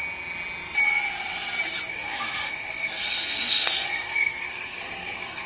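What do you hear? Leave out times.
Hydraulic pump and motor of a 1/14-scale full-metal, full-hydraulic RC CAT 330F excavator whining under load as it swings and digs, the pitch rising and falling with the work.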